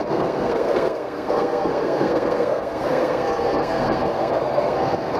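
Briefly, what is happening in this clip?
Saikyō Line commuter electric train running at speed, heard from inside the car: a steady rumble of wheels on rail with a few sharp clicks.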